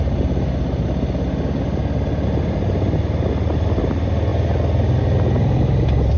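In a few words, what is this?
vehicle engine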